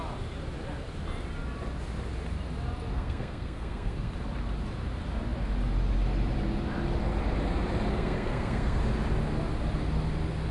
光復街, Qingshui Dist., Taichung City - Night Market
In the Night Market, Traffic sound, local dishes, Binaural recordings, Sony PCM D100+ Soundman OKM II
Qingshui District, Taichung City, Taiwan, 9 October 2017